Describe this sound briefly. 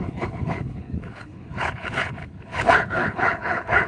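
Hand saw cutting wood with rapid back-and-forth strokes, stopping briefly several times.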